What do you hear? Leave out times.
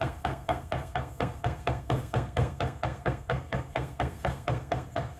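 Cleaver mincing snakehead fish flesh on a wooden chopping board.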